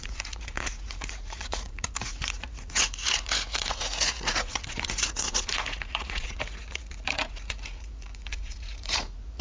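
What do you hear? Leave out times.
Paper crinkling and tearing as a small white paper sticker packet is pulled open by hand, with sharp crackles throughout.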